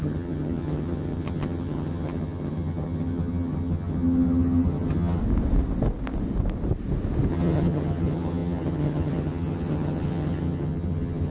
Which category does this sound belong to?
Sound effects > Natural elements and explosions